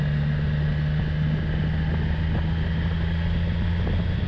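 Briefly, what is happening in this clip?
Motorcycle engine running at a steady cruise, with wind rushing past the microphone.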